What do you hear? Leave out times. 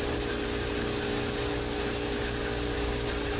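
Steady mechanical hum with an even hiss underneath, holding level throughout.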